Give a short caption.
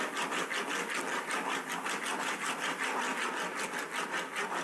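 Steady, rapid scratching.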